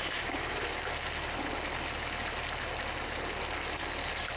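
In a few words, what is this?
frying pan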